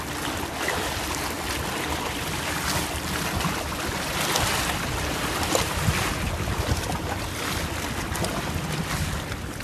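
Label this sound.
sea waves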